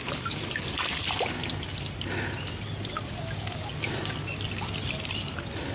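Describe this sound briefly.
Water trickling and sloshing as a fine-mesh lift net is raised and handled in shallow creek water, with scattered small splashes at irregular intervals.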